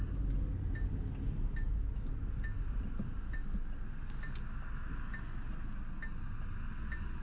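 Cabin sound of a 1972 Hillman Imp on the move: its rear-mounted all-aluminium four-cylinder engine and road noise run as a steady low rumble. Over it a turn-signal flasher ticks evenly, a sharper click a little under once a second with a softer one between.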